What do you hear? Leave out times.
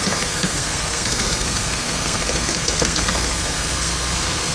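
Computer keyboard being typed on, a faint, irregular run of key clicks as a sentence is entered.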